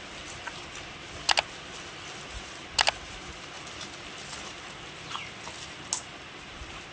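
Wet squelching of ripe sugar palm fruit pulp being squeezed and rubbed by hand against a woven bamboo tray to press out the juice. It comes as a few sharp smacks, several of them doubled, over a steady low hiss.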